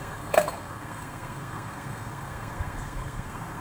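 A single sharp metallic clink about half a second in, ringing briefly, like a steel utensil or container knocking against metal. After it there is only a low, steady background noise while oil heats quietly in a small iron tadka pan on a gas hob.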